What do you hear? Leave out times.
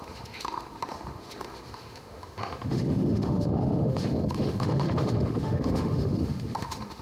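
Handball rally on an outdoor concrete court: irregular sharp slaps of the rubber ball off players' hands and the wall.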